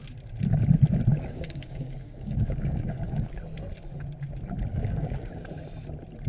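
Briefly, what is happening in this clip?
Muffled underwater water noise through a GoPro Hero 3's waterproof housing.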